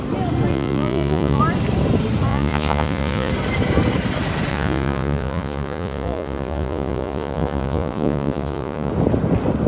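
Wind rushing over the microphone and tyre rumble from a Ninebot electric scooter riding along an asphalt street, with faint voices of people nearby in the first couple of seconds.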